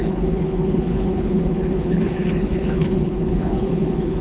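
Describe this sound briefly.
Inside a jet airliner's cabin during taxi: the engines give a steady drone with a held tone, with faint passenger voices.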